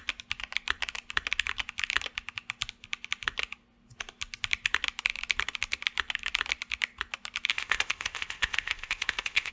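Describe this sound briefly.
Steady fast typing on a KBDfans D65 mechanical keyboard with Salmon tactile switches lubed with Carbon GS1, a polycarbonate plate and PBT keycaps.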